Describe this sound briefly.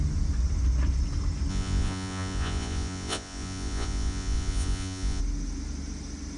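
Car driving, heard from inside the cabin.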